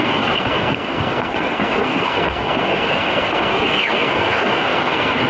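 Steady rush of wind on the microphone and water along the hull of a Mount Gay 30 racing sailboat under way in choppy water, with a few short clicks and knocks scattered through it.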